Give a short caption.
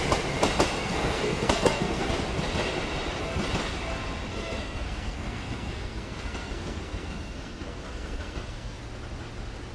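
Seibu 2000-series electric train pulling out and accelerating away.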